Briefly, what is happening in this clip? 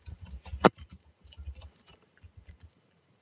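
Computer keyboard being typed on.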